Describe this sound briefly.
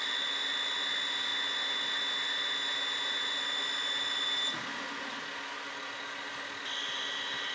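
Metal lathe turning a stainless steel bar on a deep roughing pass, the cut ringing with steady high-pitched tones that shift pitch a few times along the pass. This is chatter, which the machinist puts down to cutting too deep and the work losing rigidity.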